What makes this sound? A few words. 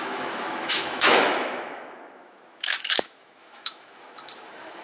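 shotgun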